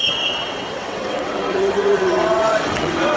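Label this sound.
whistle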